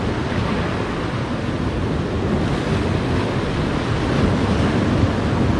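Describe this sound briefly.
Sea surf washing against a rocky shore, with wind buffeting the microphone, a steady rushing noise.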